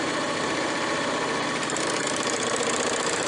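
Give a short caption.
Babylock Vibrant serger running steadily, stitching and trimming a fabric edge with its cutting knife moved far over so it cuts off little fabric.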